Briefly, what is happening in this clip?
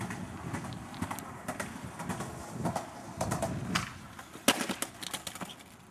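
Skateboard wheels rolling over asphalt.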